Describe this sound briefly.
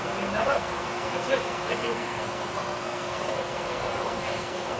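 Workshop dust collector running, pulling air through a flexible dust collection hose used as a hand vacuum: a steady rush of air with a constant hum.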